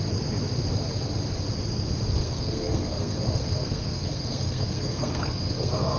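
A steady, high-pitched insect chorus keeps up an unbroken buzz in two pitch bands, over a low steady rumble.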